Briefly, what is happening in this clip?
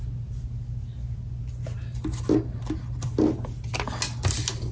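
Scissors snipping through a paper sticker sheet: a few scattered short snips and clicks.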